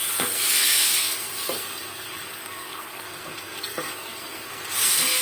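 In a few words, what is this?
frying food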